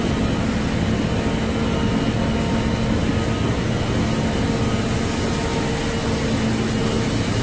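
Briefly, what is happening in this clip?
Polypropylene meltblown fabric production line running: a steady machinery drone with a constant hum and a high hiss.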